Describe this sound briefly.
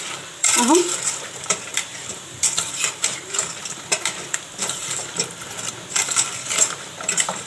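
A kitchen utensil clinking and scraping against a dish now and then as fried dough fingers are turned in syrup.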